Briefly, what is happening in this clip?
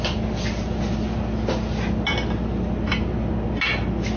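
Scattered light clinks and taps of a metal serving spoon against a ceramic serving platter.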